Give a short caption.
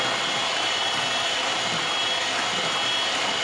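Electric hand mixer running steadily with a high whine, its beaters whisking melted butter into beaten eggs and sugar in a bowl.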